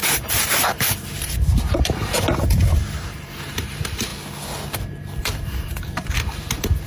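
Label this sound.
hoof knife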